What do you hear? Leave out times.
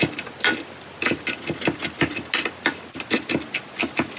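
Kitchen knife chopping a red hot pepper finely on a bamboo cutting board.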